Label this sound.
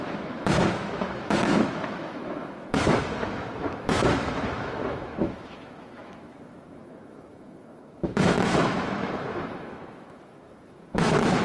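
fireworks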